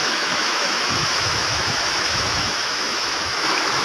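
Surf from a rough sea breaking and washing up a sandy beach in a steady rush, with wind buffeting the microphone.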